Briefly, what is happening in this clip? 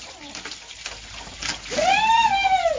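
A cat meowing over and over.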